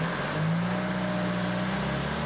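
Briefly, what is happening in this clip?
Inboard engine of an outrigger boat, driven through a five-speed gearbox, running under way.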